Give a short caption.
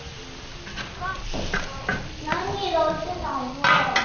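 Beer poured from a can into a hot wok of chili-oil sauce, sizzling and bubbling, with a metal spatula scraping and knocking against the iron wok several times.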